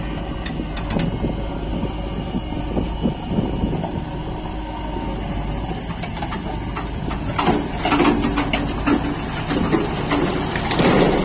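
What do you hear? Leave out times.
Tractor engine running with a steady rumble, over clattering rattles and knocks, the sound of a tractor hauling a loaded trolley.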